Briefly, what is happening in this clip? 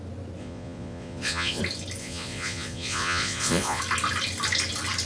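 A man urinating into a toilet bowl.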